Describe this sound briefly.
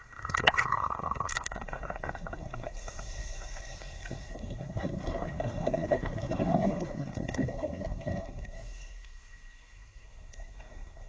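Air bubbling out of a diver's Jack Browne full-face mask, heard underwater: two long surges of bubbling with a steady tone of flowing air beneath them and a few sharp clicks.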